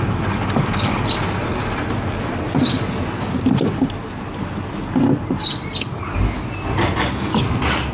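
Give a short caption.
Scattered clicks and knocks of a screwdriver and hands working in a scooter's battery compartment.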